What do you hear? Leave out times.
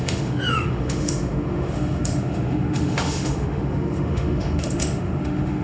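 Small plastic yogurt cup and spoon being handled, giving soft scattered clicks and ticks over a faint steady hum.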